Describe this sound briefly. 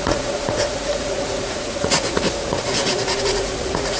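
Soft-lead pencil writing on paper: irregular light scratches and taps of the strokes.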